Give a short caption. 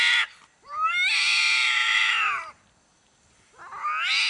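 Two cats yowling at each other in an aggressive standoff over food.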